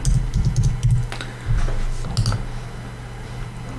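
Typing on a computer keyboard: a quick, uneven run of keystroke clicks that stops about two and a half seconds in.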